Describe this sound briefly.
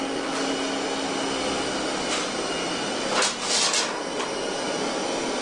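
Proscenic M9 robot vacuum cleaner running steadily as it works along a wall edge: an even whir with a steady low hum.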